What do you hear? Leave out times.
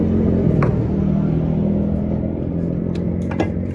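Knife cutting fresh tuna on a wooden chopping block.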